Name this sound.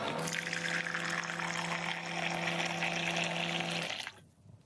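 hot water dispenser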